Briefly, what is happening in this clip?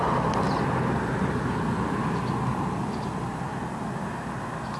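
Outdoor ambience.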